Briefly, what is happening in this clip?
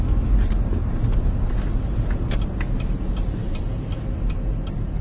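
Steady road and engine noise inside a moving vehicle's cabin, a low rumble of tyres and motor, with a few faint scattered clicks.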